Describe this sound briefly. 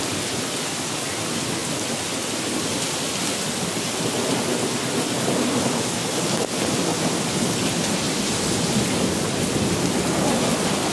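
Steady rain falling during a thunderstorm.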